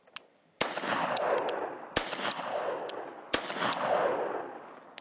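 Roth-Steyr 1907 pistol firing 8mm Steyr rounds: three shots about a second and a half apart, each trailing off in a long echo.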